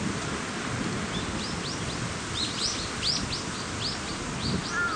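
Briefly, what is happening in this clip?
Wild birds calling.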